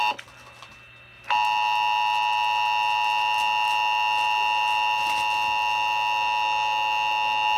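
Emergency Alert System attention signal, the steady two-tone (853 and 960 Hz) alert tone that opens a required monthly EAS test. It breaks off about half a second in, resumes about one and a half seconds in, and then holds steady.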